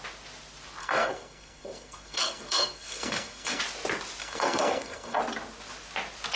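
Crockery clinking and knocking as dishes and a cup are handled, a series of separate short clatters, with cupboard-door or drawer knocks among them.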